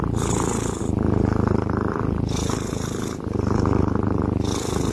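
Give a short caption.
A cat purring loudly and steadily.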